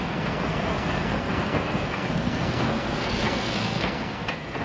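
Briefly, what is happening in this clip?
Tracked demolition excavators' diesel engines running steadily under load, a continuous heavy-machinery rumble from the site.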